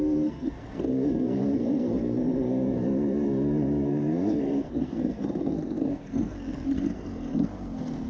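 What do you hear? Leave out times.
Enduro dirt bike engine under way, its pitch rising and falling over and over as the throttle is worked, with short drops in level where the throttle closes.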